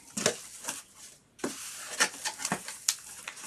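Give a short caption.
Trading card boxes being handled: scattered light taps, clicks and rustles of cardboard and packaging.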